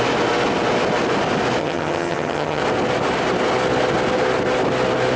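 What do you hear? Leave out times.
Evinrude outboard motor running a small aluminium boat at speed.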